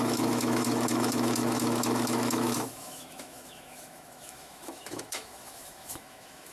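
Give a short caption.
A household Singer Limited Edition sewing machine stitching through upholstery fabric and piping.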